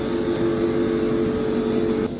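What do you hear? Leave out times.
Chairlift machinery running with a steady hum of several tones.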